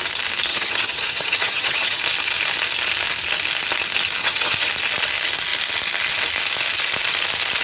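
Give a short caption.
Fresh curry leaves dropped into hot coconut oil, sizzling hard.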